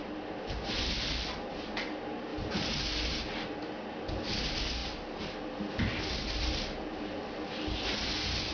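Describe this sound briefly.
Paint roller on an extension pole being pushed back and forth across a plaster ceiling.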